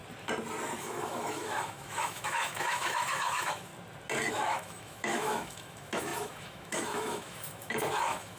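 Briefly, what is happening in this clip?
A spatula stirring and scraping a thick gram-flour, sugar-syrup and ghee batter around a shallow pan.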